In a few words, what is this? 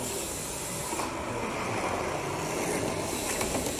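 model train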